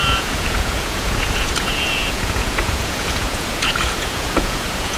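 Wooden canoe paddle strokes on a lake, the blade dipping and pulling through the water with light splashing, over a low rumble of wind on the microphone. A few sharp knocks come near the middle, and there are short high chirps.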